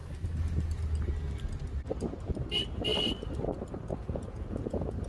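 A car driving on a road: a steady low engine and road rumble. From about one and a half seconds in, wind buffets the microphone as the phone is held out of the car window. A brief high-pitched tone sounds near the middle.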